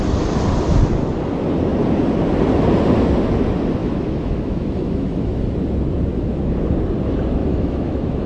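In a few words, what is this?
surf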